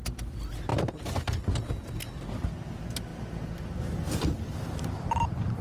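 Patrol car driving, heard from inside the cabin: a steady engine and road rumble with scattered knocks and rattles, and a short beep about five seconds in.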